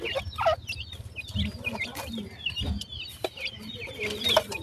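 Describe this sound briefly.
Young francolin (teetar) chicks calling with many short, high cheeps while they peck and scratch through soil for feed, with scattered dry clicks and scrapes of soil.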